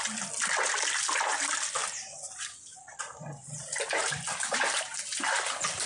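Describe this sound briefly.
A steel shovel scraping and turning a heap of dry goat-manure pellets mixed with rice bran. The pellets rattle and crunch in quick, irregular strokes while the compost is mixed.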